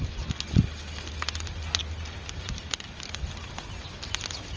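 A knife scoring the skin of a whole pig on a spit: scattered light clicks, with a few soft low thumps in the first second. A low hum stops a little before halfway.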